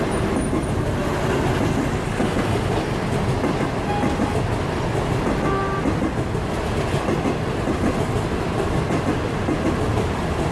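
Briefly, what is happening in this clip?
Passenger trains of 25G coaches rolling past, their wheels clicking and clattering over rail joints and points in quick irregular strokes. The clicking thins out into a smoother rumble as the last coaches go by, and a low drone joins in briefly later on.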